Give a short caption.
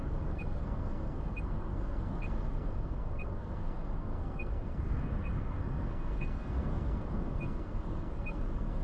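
Steady road and engine noise of a car cruising on a highway, heard from inside the cabin, with a few other vehicles rushing past. A faint regular ticking runs underneath.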